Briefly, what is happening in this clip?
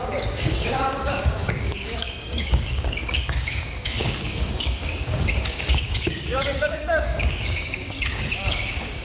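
Handballs bouncing and thudding on a wooden sports-hall court, with players' footsteps and short calls during a fast training drill.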